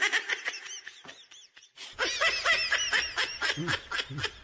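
High-pitched giggling laughter in rapid pulses, in two bouts with a short lull about two seconds in.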